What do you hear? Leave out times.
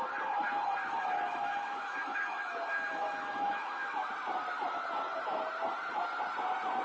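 Several emergency-vehicle sirens sounding over one another, their pitch sweeping quickly up and down, over a steady hum of road traffic.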